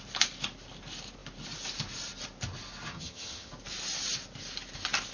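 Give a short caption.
A square of paper rustling and crackling under the fingers as its corners are folded in to the center and the folds creased flat. Irregular crisp crinkles.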